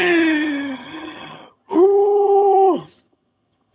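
A person's drawn-out non-word vocal reaction. First a breathy exclamation falling in pitch, then, about two seconds in, a loud held note lasting about a second.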